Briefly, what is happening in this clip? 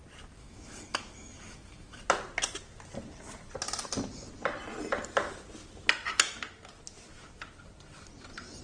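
Allen key clicking and scraping in the heads of steel motor-mount bolts as they are screwed in by hand: irregular light metallic clinks and rubs, with a few louder clicks.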